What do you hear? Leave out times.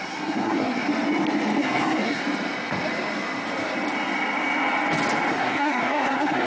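Background voices over a steady hum, with a few short clicks and knocks.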